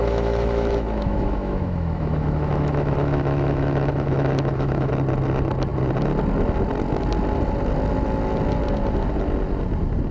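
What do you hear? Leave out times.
Kymco Racing S scooter's engine under way at speed. Its pitch drops as the throttle is eased off and rises again under acceleration, several times over, with wind and tyre noise underneath.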